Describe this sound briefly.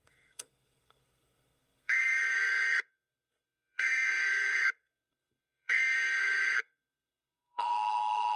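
Emergency Alert System decoder playing an incoming alert.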